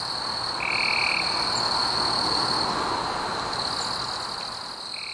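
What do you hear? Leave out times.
Frog and insect ambience: a steady high-pitched insect drone over a hiss of night chorus.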